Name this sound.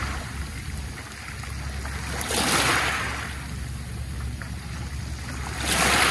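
waves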